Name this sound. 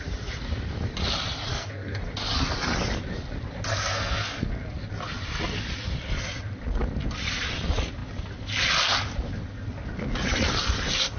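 trowel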